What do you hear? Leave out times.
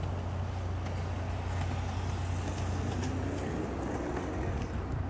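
Skateboard wheels rolling on a concrete sidewalk: a steady rumble with a few faint clicks.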